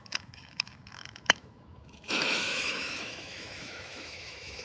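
A few sharp clicks, then about two seconds in a Dominator consumer firework fountain ignites with a sudden hiss of spraying sparks, which eases off a little but keeps going.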